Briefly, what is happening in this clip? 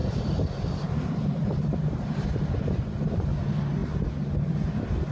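Steady low drone of jet aircraft engines running, over an uneven low rumble.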